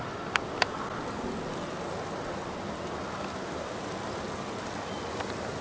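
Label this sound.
ambient noise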